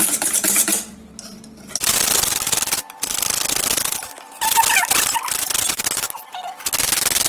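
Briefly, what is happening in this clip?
Wire balloon whisk beating thick whipping cream in a stainless steel bowl.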